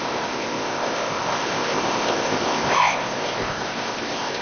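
Shallow freshwater stream running over rocks and stones, a steady rush of water. About three seconds in, a short falling cry rises briefly above it.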